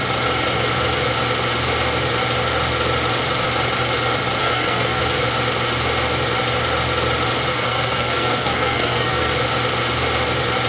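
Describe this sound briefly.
Steady mechanical hum of a machine running at an unchanging speed, holding the same pitch and level throughout, with no revving.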